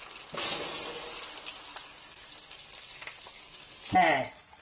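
Diced red onion tipped into melted butter in a frying pan, setting off a louder sizzle about half a second in that settles into a quieter, steady sizzle. A short burst of a person's voice comes near the end.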